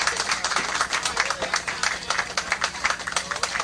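Audience applauding, a dense run of many hands clapping, with voices talking over it.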